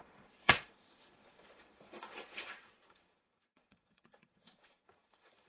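A single sharp bang about half a second in, followed by a short rustle, then soft, scattered footsteps.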